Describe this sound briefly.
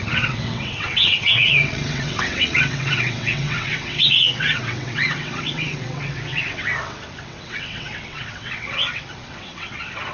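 Red-whiskered bulbuls giving short, sharp chirps again and again while squabbling over food, with fluttering wings.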